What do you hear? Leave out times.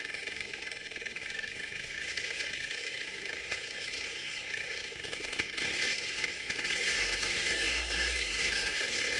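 Trials motorcycle engine running at low speed and revving up and down as the bike picks its way over rough ground, heard from on the bike itself.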